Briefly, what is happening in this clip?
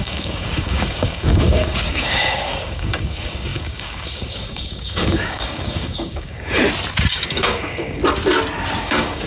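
Newspaper burning in a galvanized metal tub around a red-hot raku pot, with scattered crackles and knocks.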